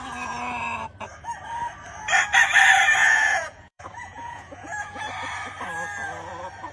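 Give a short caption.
Gamefowl roosters crowing again and again.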